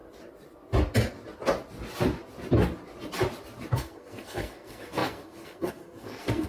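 Chapati dough kneaded by hand on a kitchen worktop: a regular run of soft thuds and rubs, about two a second, starting about a second in.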